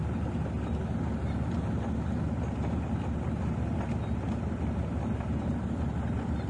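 Rice combine harvester running steadily while unloading paddy through its auger into a lorry: a constant low mechanical drone.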